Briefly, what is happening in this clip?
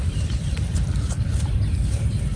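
Steady low rumble of wind on the microphone.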